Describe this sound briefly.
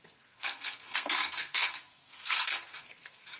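Knife cutting up a whole plucked country chicken in an aluminium basin.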